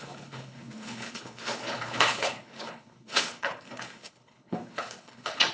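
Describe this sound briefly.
Clear plastic packaging bag and bubble wrap crinkling and rustling as an angle grinder stand is unpacked. Irregular clinks and knocks come from its metal and plastic parts being set down on a wooden table.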